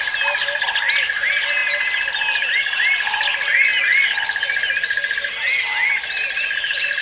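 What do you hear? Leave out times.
Many small birds chirping in short, quick rising calls over a steady high-pitched whine, as a continuous nature-sound background.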